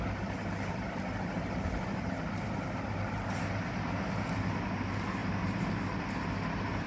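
A steady low motor hum, like an engine running close by, with faint rustling and scraping as coarse salt and chili are pressed by hand onto a block of fresh cheese.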